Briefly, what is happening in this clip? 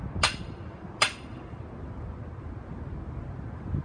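Sledgehammer striking the steel pins of a Diamond Pier foundation, driving them into the ground: sharp metallic blows with a short ring.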